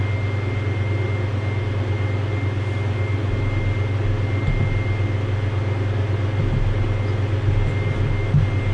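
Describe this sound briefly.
Room tone.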